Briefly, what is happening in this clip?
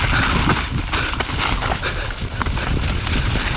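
Mountain bike descending a dirt trail at speed, heard through a GoPro's microphone: steady rumbling tyre and wind noise, with many small clicks and rattles from the bike over rough ground.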